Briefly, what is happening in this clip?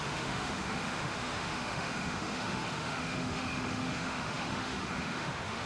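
Jet aircraft noise heard from on board: steady engine and airflow noise with a constant low hum and a higher whine.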